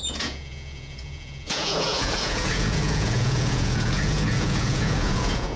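1984 AMC Eagle wagon's engine cranked over by its starter for about four seconds, beginning about one and a half seconds in after a brief steady high tone, and fading out near the end. The owner traces its failure to start to no fuel being pumped to the carburetor.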